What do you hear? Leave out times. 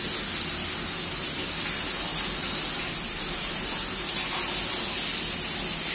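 Steady, loud spray of water from a pressure washer jet rinsing a rug, a continuous hiss.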